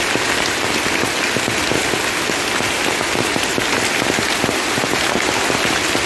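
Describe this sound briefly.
Light rain falling steadily.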